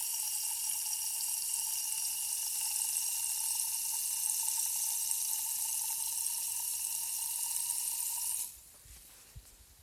aspirin tablet dissolves in water
the sound of an aspirin tablet dissolving in water
aspirin, water, dissolves, tablet